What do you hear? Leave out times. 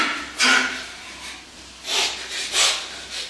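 A weightlifter's short, sharp, forceful breaths and snorts while psyching up before a heavy deadlift.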